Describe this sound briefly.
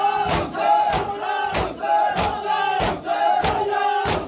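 A group of men chanting a noha together in unison while beating their chests in matam.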